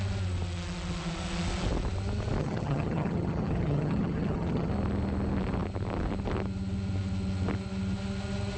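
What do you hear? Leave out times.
DJI Phantom V1.1.1 quadcopter's four brushless motors and propellers, heard from the drone's own camera: spinning at idle.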